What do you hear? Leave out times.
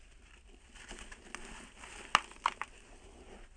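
Hands crumbling a block of gritty soil and rubbing loose soil and small pebbles in water: irregular gritty crunching and crackling, with a few sharper crunches.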